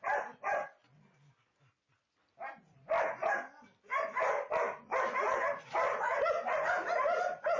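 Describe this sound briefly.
Several dogs barking.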